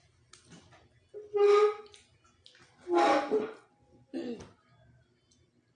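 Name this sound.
person eating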